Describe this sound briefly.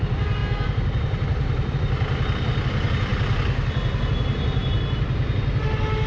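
Dense city traffic heard from a motorcycle crawling through a jam: a steady low engine rumble, with vehicle horns honking again and again.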